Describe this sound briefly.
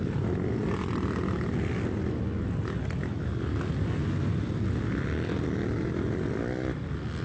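Pit bike engines revving hard on a motocross track, the pitch rising and falling as riders open and close the throttle.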